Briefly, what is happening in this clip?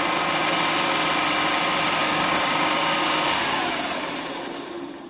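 Standard Modern 1333 gear-head lathe started at a fast spindle speed in high range: the headstock gearing and spindle come up suddenly and run loud and steady with a whine of several steady tones.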